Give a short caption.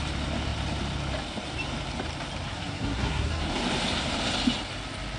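John Deere tractor engine running steadily under load while the hydraulic tipping trailer raises its bed.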